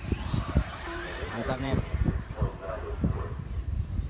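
1/8-scale nitro RC buggy engines running on the track, one rising to a high whine near the start, under people talking.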